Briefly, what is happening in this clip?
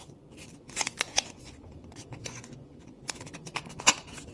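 A sheet of origami paper being folded and creased by hand: irregular faint crinkles and rustles with occasional sharper crisp snaps as folds are pressed, over a low steady hum.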